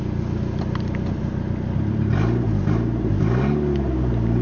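Small four-cylinder engine of a 1990s Mercury idling, then revved in a few rising and falling blips from about halfway. It runs rough, with a broken vacuum line and a lot of smoke under the hood.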